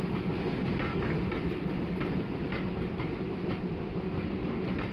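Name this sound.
steam train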